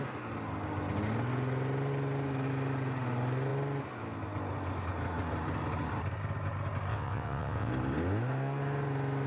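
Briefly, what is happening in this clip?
Polaris snowmobile's two-stroke engine running just after being started, idling and revved up and down.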